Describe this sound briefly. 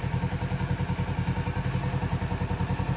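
Kawasaki Z650RS's 649 cc parallel-twin engine idling steadily through its stock exhaust, with no revving.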